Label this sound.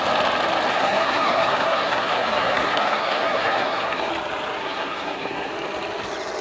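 water splashing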